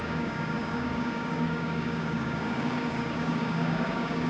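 CrossCountry Voyager diesel multiple unit arriving slowly, its underfloor diesel engines running with a steady drone over a constant hum.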